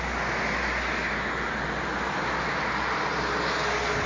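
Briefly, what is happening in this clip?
Passenger jet flying low overhead and road traffic passing: a rushing noise that swells and fades in waves.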